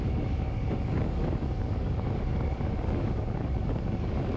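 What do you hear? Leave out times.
Heavy wind rumble on the microphone of a Suzuki M50 motorcycle cruising at steady speed. The bike's V-twin engine runs underneath as a faint, even hum.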